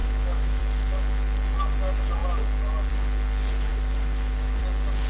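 Steady electrical hum with faint hiss, the background noise of the recording, with a short faint click near the end.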